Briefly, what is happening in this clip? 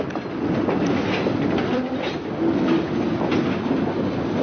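A freight train of tank cars rolls by with steady wheel clatter on the rails.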